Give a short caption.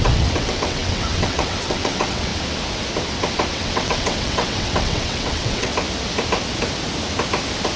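Woodpecker pecking into the wooden siding of a house.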